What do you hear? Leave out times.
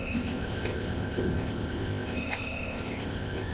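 Automatic wire cutting, stripping and bending machine working through its cycles.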